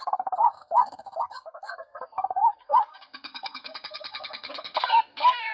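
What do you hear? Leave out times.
Female white-breasted waterhen calling.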